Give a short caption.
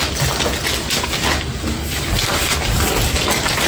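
Bullmastiff puppies at play.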